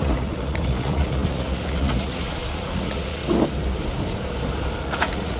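Vehicle driving along a wet rural road: steady low rumble of engine and tyres with wind noise on the microphone, a few light knocks, and a short thump about three and a half seconds in.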